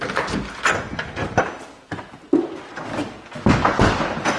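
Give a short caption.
Footsteps and the clatter of an interior door being unlatched and opened, with several sharp knocks.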